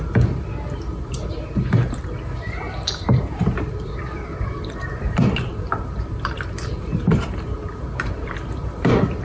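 A wooden spatula and a metal spoon stir a thick, wet mix of cream, condensed milk, shredded coconut and pandan gulaman cubes in a plastic tub. Soft wet stirring is broken by a sharp click or knock of the utensils every second or two, about six louder ones in all.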